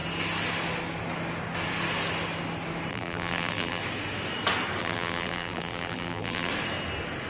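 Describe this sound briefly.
Desktop multi-axis automatic soldering robot running its cycle.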